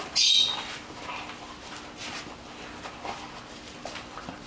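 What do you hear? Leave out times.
A puppy biting and tugging at a bite rag on a tile floor, whimpering, with the rag flapping and scuffing.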